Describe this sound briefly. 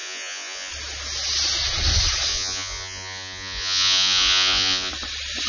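Steady hissing noise, mostly high-pitched, that drops out suddenly several times and comes straight back, with a low hum under parts of it.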